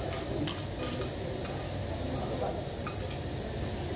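Spoons and bowls clinking lightly several times as people eat soup, over a steady low hum of the room.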